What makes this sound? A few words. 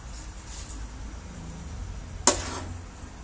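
spatula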